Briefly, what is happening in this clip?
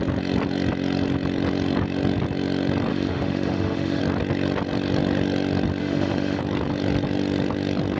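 Motorbike engine running steadily while riding along a road, with road and wind noise.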